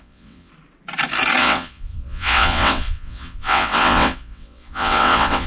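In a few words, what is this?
shovel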